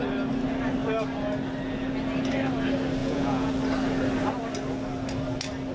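Busy restaurant ambience: many overlapping voices over a steady low hum, with a few sharp clinks.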